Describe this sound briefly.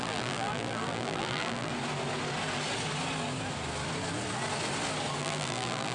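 Several dirt-track modified race cars' V8 engines running together as the cars circle the dirt oval, a steady, slightly wavering engine drone.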